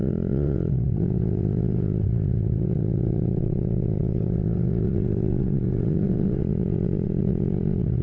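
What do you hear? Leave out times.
Yamaha Jupiter MX motorcycle engine, bored up to 177 cc with a 62 mm piston, running as the bike is ridden.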